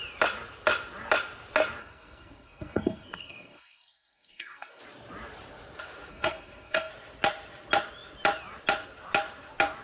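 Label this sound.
chopping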